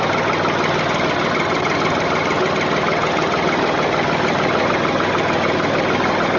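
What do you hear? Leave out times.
Steady heavy-vehicle engine sound running at idle, unchanging in level.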